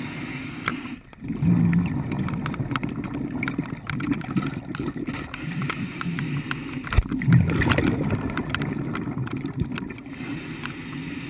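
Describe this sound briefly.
Underwater water noise: gurgling and rushing that swells and drops away in a repeating cycle.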